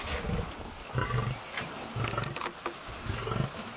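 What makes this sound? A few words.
lion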